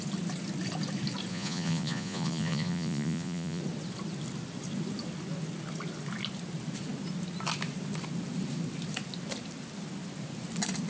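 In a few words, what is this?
plastic packaging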